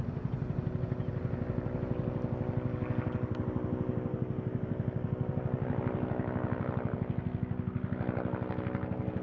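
Helicopter in flight, its rotor beating in a rapid, even pulse over a steady engine tone.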